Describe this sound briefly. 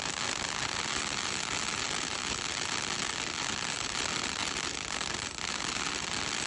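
TNT Wild Side ground fountain firework burning: a steady, loud hiss of spark jets laced with dense crackling.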